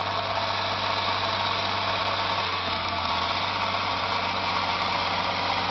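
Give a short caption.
International Harvester 1486 tractor's turbocharged six-cylinder diesel running steadily under load while pulling a chisel plow through the soil, growing slightly louder as it comes closer.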